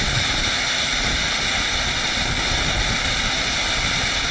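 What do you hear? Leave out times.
Steady rushing noise with a fluttering low rumble: air buffeting the microphone.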